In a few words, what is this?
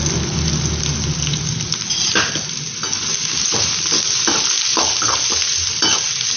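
frying onions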